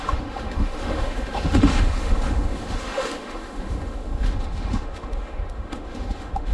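Wind buffeting the microphone at sea, with water lapping and splashing around a kayak.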